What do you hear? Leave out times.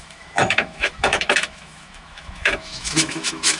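Socket ratchet wrench working a transmission drain plug.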